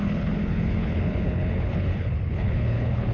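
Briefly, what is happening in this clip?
Motor vehicle driving on a mountain road: a steady, heavy low rumble of engine, wind and road noise, with the engine's pitch drifting up and down.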